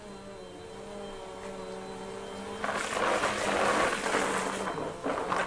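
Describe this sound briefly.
Bissell upright bagless vacuum cleaner running on carpet, its motor humming with a pitch that wavers slightly.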